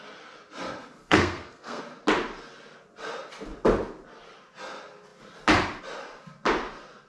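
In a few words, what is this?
footsteps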